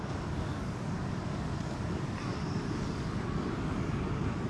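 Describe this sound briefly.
Steady rushing noise of coastal wind and surf, heaviest in the low range.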